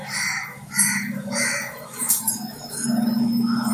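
A bird calling in the background, three short calls about two-thirds of a second apart, followed by a steady low hum that comes up about three seconds in.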